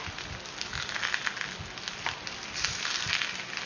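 Banana-leaf-wrapped sticky rice rolls sizzling and crackling in a little oil on a non-stick grill pan, with metal tongs knocking and shuffling the rolls as they are turned.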